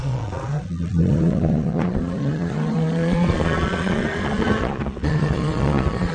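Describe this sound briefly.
Car engine revving and accelerating as the car pulls away, its pitch rising and falling again and again as it runs up through the revs, heard from inside the car.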